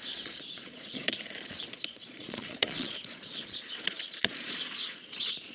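Rhubarb stalks being pulled from the crown by hand, a few sharp snaps as they come away, with small birds chirping throughout.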